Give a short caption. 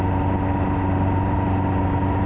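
Long-tail boat's engine running steadily under way, its drone holding one even pitch with no change in speed.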